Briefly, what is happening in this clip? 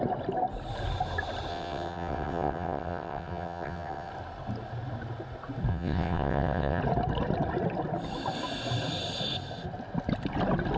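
Scuba diver breathing through a regulator underwater.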